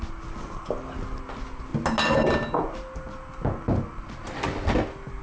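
Dishes and utensils clattering as they are handled and put away at a kitchen sink: a sharp ringing clink about two seconds in, the loudest, then a few lighter knocks.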